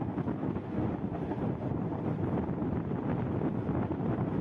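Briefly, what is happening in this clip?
Sri Lanka Railways T1 rail car running steadily along the track, a continuous rumble of the moving railcar heard from its open window.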